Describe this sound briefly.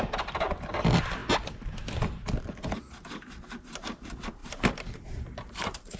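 Plastic dash parts and wiring of a Honda Goldwing GL1500's instrument cluster handled by hand: irregular scraping, rubbing and small clicks as the cluster is worked loose from its speedometer cable.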